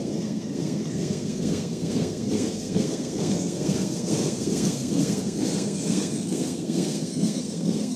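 Train flatcars rolling past on the rails: a steady rumble with a run of wheel clicks as the last cars go by, the rumble carrying on as the train moves away.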